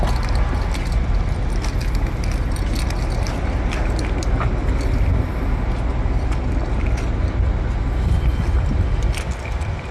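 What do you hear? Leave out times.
Road traffic going by on a city street.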